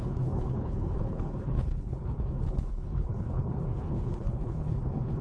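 BMW M2 Competition under way on a damp road: a steady low rumble of its twin-turbo straight-six and tyre noise, easing off briefly about one and a half seconds in.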